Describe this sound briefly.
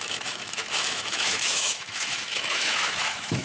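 Parchment paper rustling and crinkling as a sheet is pulled out and handled.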